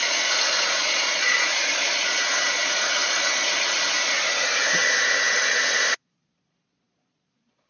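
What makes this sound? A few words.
hair dryer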